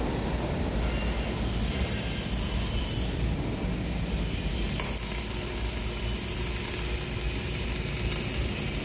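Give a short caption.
Flux-cored arc welding in the vertical position, the arc sizzling steadily at a setting of about 24 volts and 200 amps.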